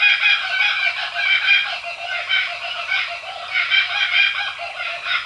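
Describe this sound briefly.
Laughing kookaburra call.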